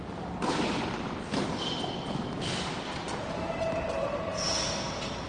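Tennis balls being struck with rackets in a rally on a hard court, sharp hits about once a second that echo under the covered court's metal roof. Between the hits come short high squeaks of tennis shoes on the court surface.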